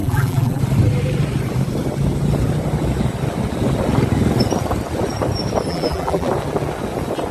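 Engine of a road vehicle running steadily at road speed, with wind buffeting the microphone. The engine's low drone holds one pitch, then turns rougher and more uneven about six seconds in.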